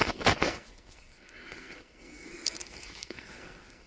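Bracken rhizomes being dug and torn out of the soil: roots tearing and earth crunching in a quick cluster at the start, then a few faint crackles.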